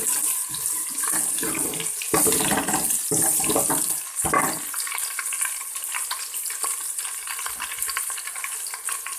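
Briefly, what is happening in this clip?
Onions, ginger and green chillies frying in oil in an aluminium pot, a steady sizzle as the onions are browned.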